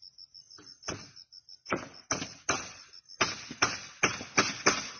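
A hand tool striking a wooden post: about nine sharp blows, the first faint, then coming quickly, roughly two or three a second, from about one and a half seconds in.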